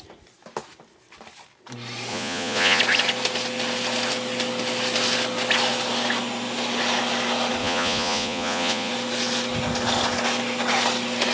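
A vacuum cleaner switches on about one and a half seconds in and runs steadily with a constant motor hum and rushing air. Its hose nozzle is sucking dust out of a Roomba's brush-module frame.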